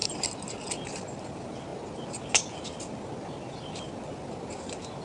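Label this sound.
phone handling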